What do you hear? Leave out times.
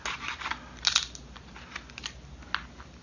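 Kitchen scissors snipping through a crab leg's hard shell.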